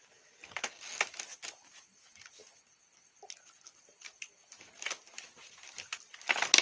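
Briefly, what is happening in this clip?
Close-up eating sounds: chewing and lip-smacking.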